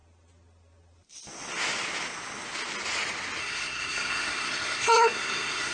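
Silence for about a second and a half, then a steady hiss of a firework fountain spraying sparks. A short, loud pitched sound cuts in near the end.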